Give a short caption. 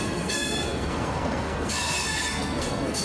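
Freight cars rolling past, their steel wheels rumbling steadily and clacking over the rail joints.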